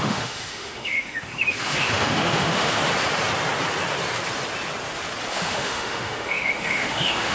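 Surf washing ashore in slow swells, with short bird calls twice, once about half a second in and again near the end.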